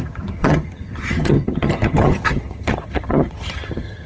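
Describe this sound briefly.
Ford F-150 truck door being opened by hand.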